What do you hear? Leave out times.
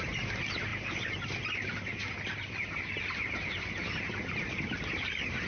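A large flock of about 25-day-old broiler chickens calling continuously in a shed, many short high peeps overlapping into a steady chatter. A low steady hum runs underneath.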